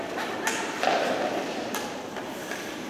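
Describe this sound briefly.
Ice hockey skates scraping across the ice, with a few sharp clacks of sticks and puck.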